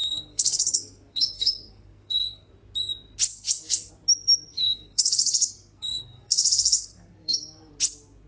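Male copper-throated sunbird (kolibri ninja) singing loudly: a rapid series of sharp, high chirps and short whistles, broken by several buzzy rattling trills about half a second each.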